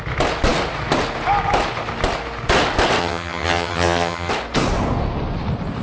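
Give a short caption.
Glock 17 9mm pistols firing: about fifteen shots at an uneven pace from several shooters, each shot trailed by a short echo.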